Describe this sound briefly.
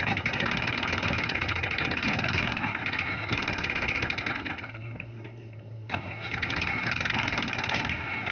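Tractor diesel engine labouring as it pulls a trailer loaded with sand through soft ground, its loudness rising and falling with the throttle.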